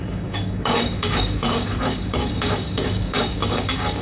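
Black urad dal being stirred and dry-roasted in a pan without oil: a utensil scraping and clinking against the pan in a quick, irregular run of strokes starting about a second in.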